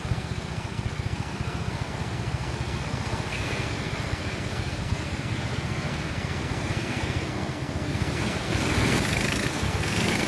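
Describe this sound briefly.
Small ride-on car driven around an indoor track.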